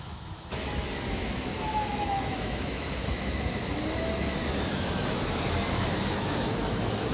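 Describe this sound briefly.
Utsunomiya Light Rail electric tram pulling into a stop and moving off: a steady rumble and hiss of the tram and traffic on wet road, with a few gliding motor whines.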